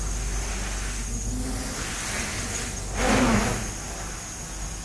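Quadrocopter propellers whirring as two small drones hover and manoeuvre, with a steady high whine over the buzz. About three seconds in, the rotor noise swells briefly as the motors work harder, then settles again.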